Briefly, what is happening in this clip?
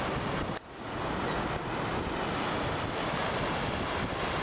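Wind buffeting the microphone over the steady rush of breaking surf.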